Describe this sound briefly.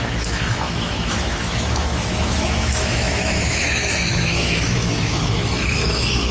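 Outdoor city street ambience.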